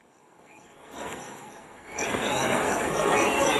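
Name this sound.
bird chicks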